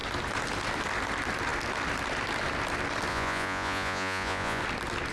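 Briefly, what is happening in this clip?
A crowd applauding.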